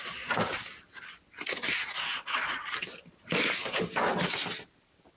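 Paper pages of a picture book rustling as the book is handled and a page is turned, louder for about a second near the middle, then stopping.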